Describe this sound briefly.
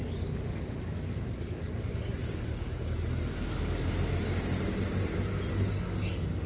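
Steady low rumble of motor vehicle engines in the background.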